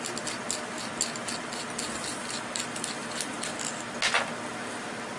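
Light, scattered clicks and ticks of small metal parts being handled as a PL-259 coax connector is twisted off the end of the coax, with one sharper click about three-quarters of the way in.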